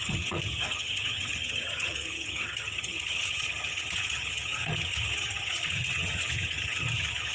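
Oil sizzling steadily under vegetable-stuffed wheat flatbreads shallow-frying in a pan, with a few light taps of a wooden spatula as they are turned.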